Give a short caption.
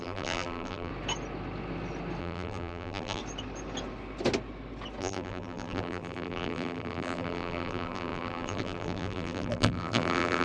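Engine running steadily, with scattered clicks and knocks.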